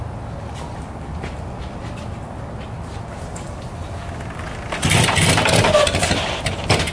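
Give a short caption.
1971 Yamaha CS200 two-stroke twin being bump-started.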